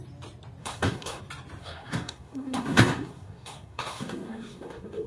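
A dove cooing in low, stepped notes, with several short sharp scratches or taps, the loudest about a second and a half and three seconds in.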